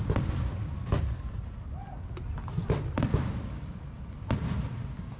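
Aerial firework shells bursting overhead in a series of sharp bangs, about seven over six seconds and unevenly spaced, each followed by a low rumbling echo.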